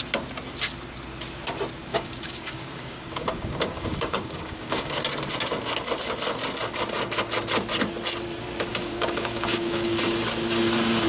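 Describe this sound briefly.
A hand ratchet clicking in quick, even strokes as the mirror's 8 mm mounting nuts are run down, with scattered taps of tools and parts against the bare steel door.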